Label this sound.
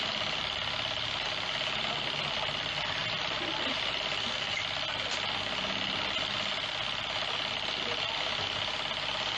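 machine hum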